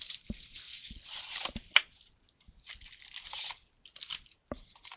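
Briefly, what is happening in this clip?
Plastic wrapping being torn and crinkled off a sealed box of trading cards, with cardboard and foil card packs handled as the box is opened and emptied. The crinkling runs in long stretches with sharp clicks and snaps between them.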